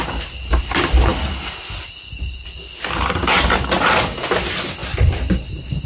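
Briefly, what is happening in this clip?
Rustling and crinkling of a white protective bag being pulled off a subwoofer, in several uneven bursts.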